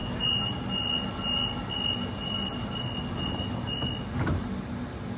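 Door-closing warning beeps of a Sydney Trains Waratah double-deck electric train: a rapid series of high beeps, about two a second for some four seconds, then a thump as the doors shut, over the train's steady low hum.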